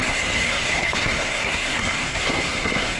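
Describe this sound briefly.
Kicksled runners sliding over snow: a steady crackling hiss full of small ticks.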